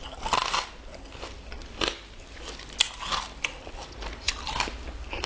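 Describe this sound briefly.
Close-miked biting into and chewing a crispy fried sesame-coated pastry, with repeated crunches and crackles.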